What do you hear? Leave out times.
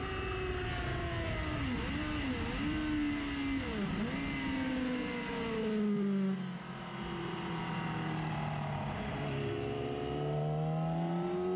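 2006 Yamaha R6's 600 cc inline-four engine running hard at high revs on a race track. The note climbs and holds high.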